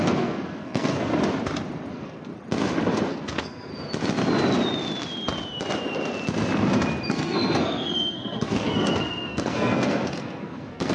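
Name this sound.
fireworks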